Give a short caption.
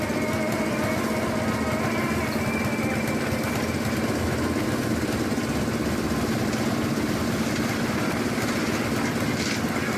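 Portable drum concrete mixer's small engine running steadily.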